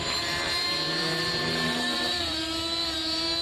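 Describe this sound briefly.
Nitro RC helicopter (TSA Infusion 600N Pro) flying aerobatics.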